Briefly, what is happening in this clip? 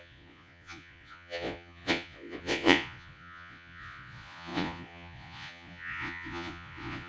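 Plastic jars, lids and a tin being handled and set down on a plastic sheet.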